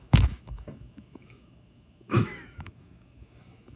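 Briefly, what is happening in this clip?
Scattered quiet kitchen handling noises.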